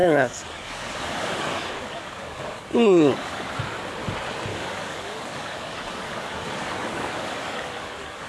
C., Boulevard Turístico Bording, Progreso, Yuc., Mexique - Progresso - Armando
Progresso - Mexique
Sur la plage, quelques minutes avec Armando
Yucatán, México, 23 October 2021